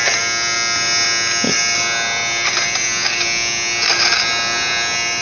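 Philips GC026/80 battery-powered fabric shaver running with a steady motor whine as it is moved over a knitted hat, its spinning blades cutting off pills. A few faint knocks come from the shaver being shifted on the fabric.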